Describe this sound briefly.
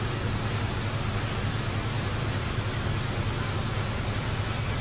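Steady running noise of factory machinery: a low hum under an even hiss, with no change or distinct strokes.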